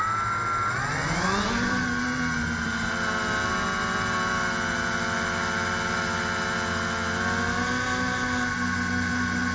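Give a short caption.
RC Logger Xtreme quadcopter's electric motors and 138 mm propellers whining in flight, heard from its onboard camera, three of the propellers cracked and one motor out of alignment.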